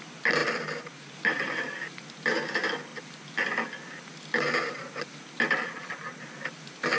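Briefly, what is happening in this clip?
Number 6 steel leader wire being twisted by hand into a haywire twist through a hook eye.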